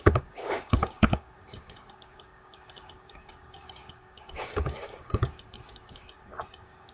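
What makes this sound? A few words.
computer keyboard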